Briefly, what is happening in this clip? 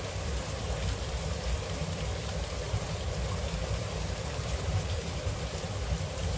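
Water trickling and dripping from a mossy rock ledge, splashing steadily onto wet leaves and stones, over a steady low rumble.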